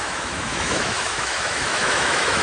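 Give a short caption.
Baltic Sea surf washing onto a beach.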